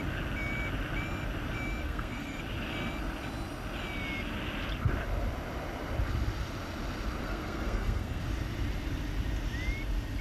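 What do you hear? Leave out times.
Paragliding variometer beeping.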